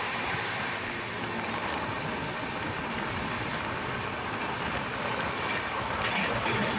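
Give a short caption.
Express passenger train running at speed, heard from an open coach doorway: a steady rush of wheel-on-rail noise and wind.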